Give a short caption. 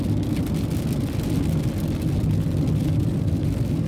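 Steady low rumble of a car driving on a wet road in rain, heard inside the cabin: tyre and engine noise with rain on the car.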